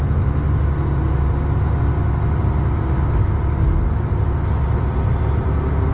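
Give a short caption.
Diesel railcar pulling away from a station: the engine rumbles heavily and revs up.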